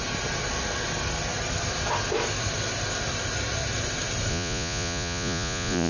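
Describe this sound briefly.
Steady background hiss, broken by a few short knocks.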